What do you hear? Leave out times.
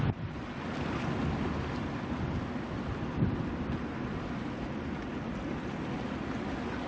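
Ocean waves breaking over offshore rocks: a steady wash of surf, with wind rumbling on the microphone.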